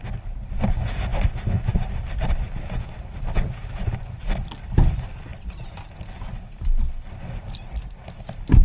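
Footsteps crunching on gravel and pavement at a walking pace, an irregular series of short steps, with a sharp thump near the end as the pickup door is handled.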